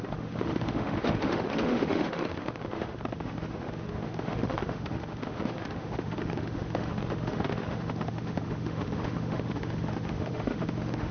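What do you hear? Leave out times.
Motorcycle engine holding a steady cruise at highway speed, with wind rushing over the microphone.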